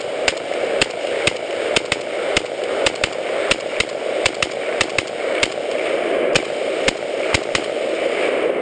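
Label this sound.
rifle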